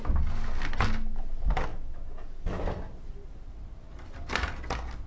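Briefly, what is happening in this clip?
Unboxing a plastic laptop hard-shell case: plastic and packaging rustling and scraping against each other, with several sharp clicks and knocks as the case shells are handled.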